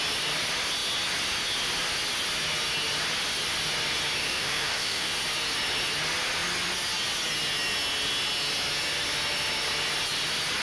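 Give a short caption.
Bench-mounted 900-watt angle grinder running while steel is ground against its wheel: a loud, continuous grinding hiss over the motor's hum. The hum drops a little and wavers as the metal is pressed on.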